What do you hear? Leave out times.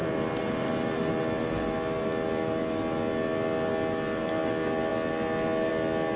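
Airliner engines at takeoff power, heard inside the cabin through the takeoff roll, liftoff and initial climb: a loud, steady drone made of several held tones over a rushing noise.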